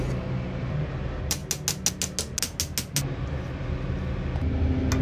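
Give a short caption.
A quick run of about ten sharp taps.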